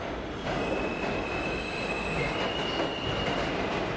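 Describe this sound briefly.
R160 New York City subway train running into an underground station and slowing, with a steady loud rumble of steel wheels on rail. A high thin squeal rides on top, breaking off and coming back several times.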